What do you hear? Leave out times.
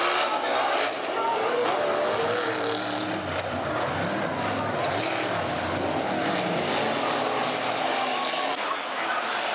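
Speedway race cars on a dirt oval, engines running hard the whole time, their pitch rising and falling as cars pass and back off for the turns.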